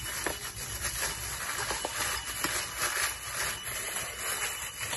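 Thin plastic bag crinkling and rustling in uneven bursts as leafy greens are handled from it into a bowl.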